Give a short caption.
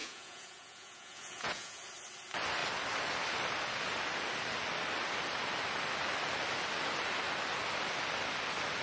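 MultiPro CUT 120 G-TY plasma cutter set to 85 amps. A steady machine hum comes first.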